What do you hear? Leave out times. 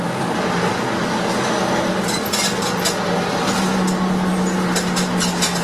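Interior of a Heuliez GX417 articulated city bus on the move.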